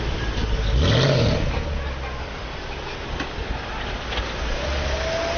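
Range Rover Sport SVR's supercharged 5.0-litre V8 rumbling at low speed as it pulls away, with a short rev blip about half a second in that rises and falls in pitch.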